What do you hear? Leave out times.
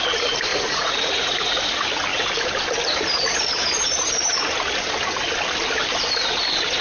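Steady trickle of running water, with light splashing in a plastic tub of water and short high chirps now and then.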